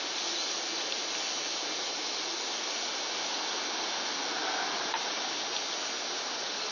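Steady background hiss with no clear birdsong, broken by a single sharp click about four and a half seconds in.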